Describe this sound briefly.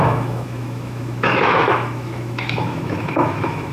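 A utensil stirring inside a glass carafe of hibiscus sorrel drink.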